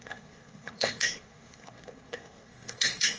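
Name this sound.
clicker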